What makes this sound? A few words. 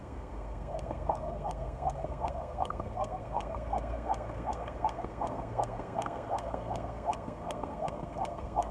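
jump rope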